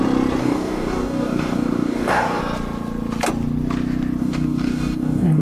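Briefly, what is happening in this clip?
Portable gasoline generator starting up.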